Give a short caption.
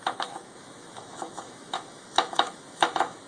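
Chinchilla gnawing a dry mulberry wood stick: quiet, sharp crunching clicks of its teeth on the wood, coming irregularly in quick clusters.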